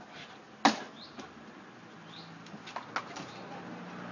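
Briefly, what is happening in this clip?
Belgian Malinois leaping at a rope hanging from a tree branch, with sharp knocks and rustling as it grabs, hangs on and drops back to the ground.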